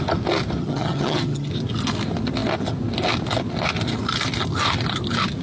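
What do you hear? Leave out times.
Biting into and chewing a breaded fried chicken tender: a run of irregular crunches and crackles, loudest at the first bites.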